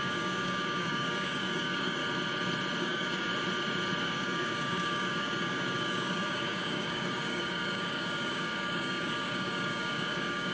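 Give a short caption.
Home-built CNC lathe spindle running at steady speed: a loud, even whine with several steady tones over a constant mechanical hum.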